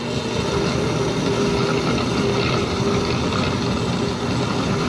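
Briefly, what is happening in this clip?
Oster countertop blender running at speed, its motor humming steadily as the blade purées chile pieces and liquid into a smooth red sauce.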